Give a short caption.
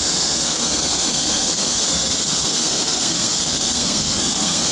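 A steady, high-pitched drone of an insect chorus.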